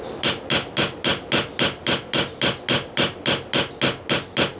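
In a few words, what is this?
hammer and chisel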